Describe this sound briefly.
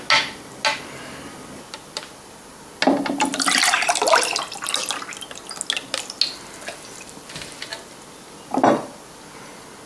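Crystallised sports-drink powder being mixed into water in a container: a few sharp clinks early on.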